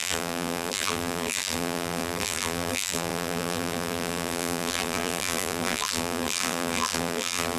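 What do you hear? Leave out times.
3D-printed plastic prosthetic hand (Osprey hand) being flexed: its plastic fingers and hinge pins click and clack as they close and spring open.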